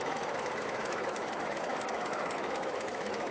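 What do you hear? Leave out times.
1-inch-scale live-steam 0-4-0 switcher locomotive running steadily along the track with its riding car, a continuous dense clatter that does not let up.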